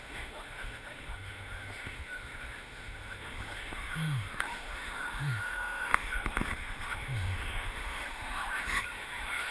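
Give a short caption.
A crowd of spectators chattering and calling out over one another, with water sloshing around people standing in a shallow lake.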